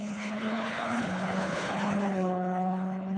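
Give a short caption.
Three rally cars, a Škoda Fabia, a BMW E36 3 Series and a Peugeot 106, pass one after another at full throttle.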